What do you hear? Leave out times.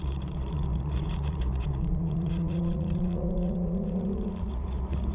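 Porsche 911 GTS flat-six engine heard from inside the cabin, pulling with a slowly rising note under steady acceleration, over constant road noise.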